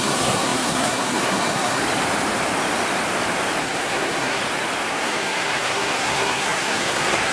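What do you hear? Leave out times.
Ocean surf breaking and washing up on a sandy beach.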